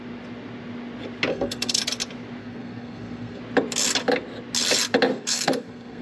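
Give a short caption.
Hand ratchet with a T30 Torx bit tightening a ground-strap bolt snug.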